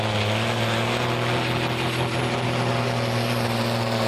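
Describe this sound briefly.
Fiat 1580 tractor's six-cylinder diesel engine running at full power under heavy load as it drags a pulling sledge, a steady drone.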